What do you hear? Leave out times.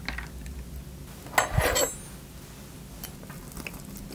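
Metal knife and fork clinking and scraping on a ceramic plate while cutting French toast: scattered sharp clinks.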